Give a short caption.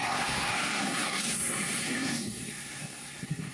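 Double-deck TER electric multiple unit passing close by.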